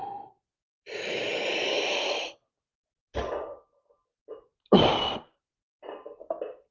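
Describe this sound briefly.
A man's heavy, forceful exhales and breaths during a set of bent-over dumbbell rows, a hard breath out with each effortful rep. There are about eight separate breaths.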